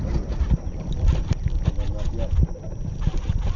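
Rumbling handling noise on the camera's microphone with many small, irregular knocks and clicks as hands move close around it, over a faint steady high tone.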